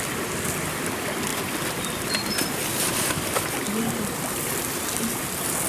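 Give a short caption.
Stream water running over rocks, a steady rushing hiss, with scattered sharp crackles from the wood fire.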